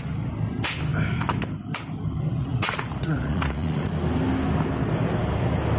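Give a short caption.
Small sledgehammer striking the steel housing of a drive shaft's CV joint to knock it off the shaft.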